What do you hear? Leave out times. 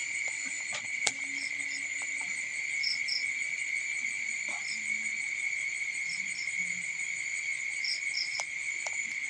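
Steady, continuous high trill of insects chirping.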